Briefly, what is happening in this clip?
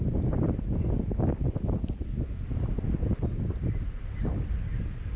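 Wind buffeting the camera microphone in strong, uneven gusts.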